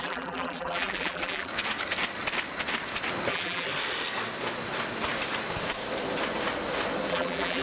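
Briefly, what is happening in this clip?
Robotic cartoning machine running: continuous mechanical clatter and rapid clicking from the conveyors and pick-and-place heads.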